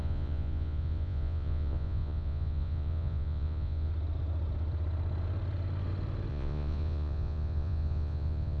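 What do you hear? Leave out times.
Honda NC700X's 670 cc parallel-twin engine running under way, a steady low engine note, with wind rushing over a bare camera microphone.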